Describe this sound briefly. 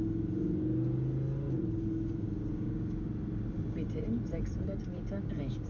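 Audi R8 V10 Plus's naturally aspirated V10 heard from inside the cabin, pulling away gently at low revs and low speed. The note rises and falls in pitch a few times as it moves up through the first gears.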